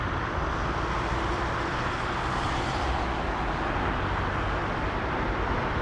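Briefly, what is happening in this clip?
Jet engines of an Airbus A320neo-family airliner running during its landing rollout just after touchdown.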